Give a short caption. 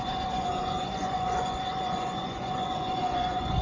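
Flite Ultra eFoil's electric propeller motor whining at a steady, slightly wavering pitch as the board rides on its foil.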